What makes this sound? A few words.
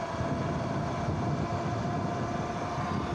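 electric motorbike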